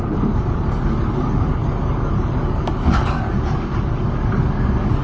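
A truck's engine idling: a steady low rumble, with a few light clicks about three seconds in.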